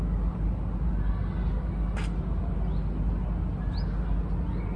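Outdoor city-park ambience: a steady low rumble of distant traffic, a few short high bird chirps, and one sharp click about two seconds in.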